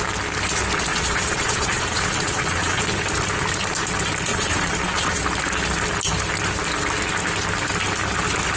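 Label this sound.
boiling pot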